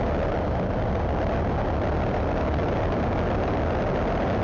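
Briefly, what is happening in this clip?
Loud, steady wind rush on the microphone of a camera on a moving Kawasaki Ninja 650R motorcycle.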